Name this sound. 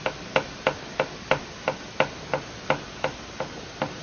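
clicks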